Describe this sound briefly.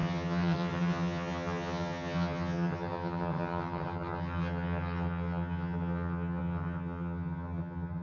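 Race car engine heard from inside the cabin, running hard at steady revs.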